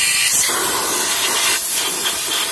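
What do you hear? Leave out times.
Compressed-air blow gun hissing as it blasts air through the oil galleys of a Willys L134 engine block to clear out dirt. The hiss rises and falls as the nozzle moves from hole to hole.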